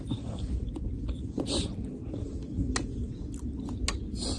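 Scattered light clicks of chopsticks and a fork against a metal camp bowl while eating, over a steady low rumble.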